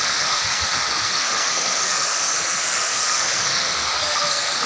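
Waterfall: falling water making a steady, unbroken hiss.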